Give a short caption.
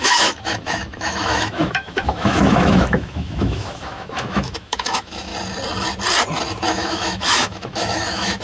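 Round chainsaw file scraping across the steel cutters of a saw chain in repeated hand strokes, each stroke a short rasp.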